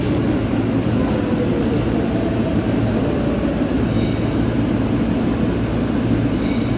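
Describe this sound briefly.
New York City subway car running on the L line, heard from inside the car: a steady rumble of wheels on rail.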